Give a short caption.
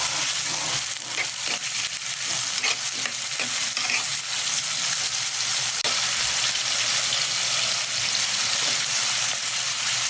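Tuway clams and garlic sizzling in a wok, with scattered clicks and scrapes of a spatula stirring them.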